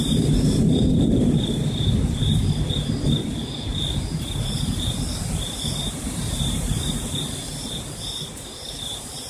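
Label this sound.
thunder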